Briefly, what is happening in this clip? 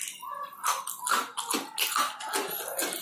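Close-miked chewing and wet mouth sounds of a person eating pork and rice by hand: a dense, irregular run of short clicks and smacks.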